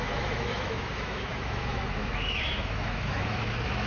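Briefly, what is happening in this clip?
Diesel city buses running and idling close by.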